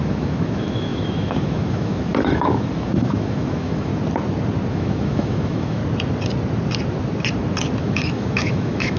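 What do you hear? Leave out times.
A metal spoon scraping and clinking against an opened tuna tin and tapping on a glass bowl as the tuna is scooped out, in a run of irregular short clicks and ringing clinks.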